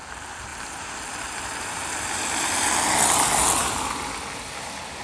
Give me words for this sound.
Sound effects > Vehicles
car sunny 10
car, engine, vehicle